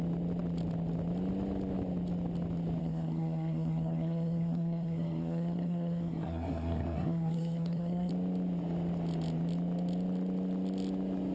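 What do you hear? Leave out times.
Mitsubishi 3000GT's V6 engine running under load, its pitch rising and falling with the throttle.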